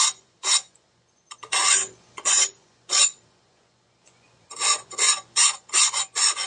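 Hand file rasping along the edge of a steel Honda HRC216 mower blade, filing off heavy burrs. Separate strokes come first, then a pause of about a second and a half past the middle, then quicker strokes, about three a second.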